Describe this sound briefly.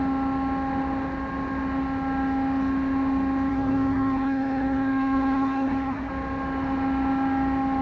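The car ferry's engines drone steadily, a constant-pitched hum with overtones above it, over a rushing background.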